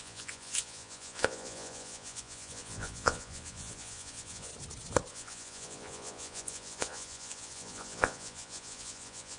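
Fingertips softly rubbing and scratching close to the microphone, a faint crackly texture broken by about five sharp clicks a couple of seconds apart.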